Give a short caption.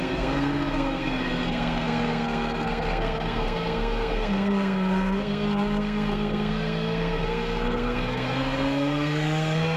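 Sport motorcycle engine heard from onboard at track speed.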